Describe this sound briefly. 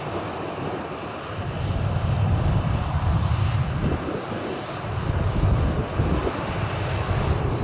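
Airliner jet engines at takeoff power on departure: a loud, steady engine noise with a deep rumble that swells and eases.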